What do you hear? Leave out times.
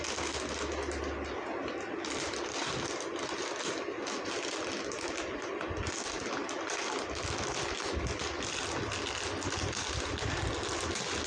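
Plastic courier mailer bag crinkling and rustling as it is handled and cut open with scissors, an uneven run of small crackles and clicks.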